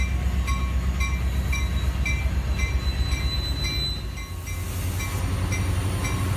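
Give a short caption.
NCTD Coaster F40PH diesel locomotive pulling into the station.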